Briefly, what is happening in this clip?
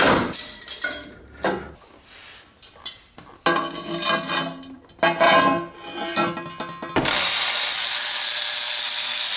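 Milwaukee cordless ratchet spinning bolts out of a turbo manifold.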